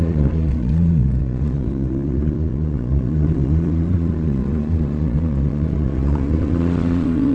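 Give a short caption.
1995 Ford Mustang GT's 5.0-litre V8 pulling under acceleration, heard from inside the cabin.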